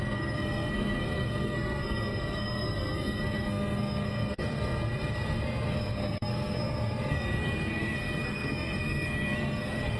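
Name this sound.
aircraft engine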